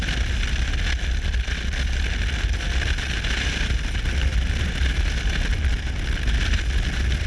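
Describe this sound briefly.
Touring motorcycle cruising at highway speed: a steady rush of wind and road noise with the engine's drone, and heavy wind buffeting on the microphone.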